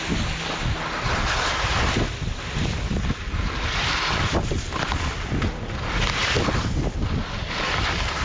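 Wind buffeting the microphone: a continuous rush with irregular gusty low rumbles.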